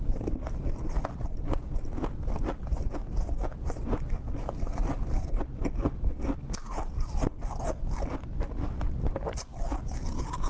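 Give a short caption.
A person biting and chewing powdery freezer frost: a dense, unbroken run of crisp crunches and crackles that stays steady and loud throughout.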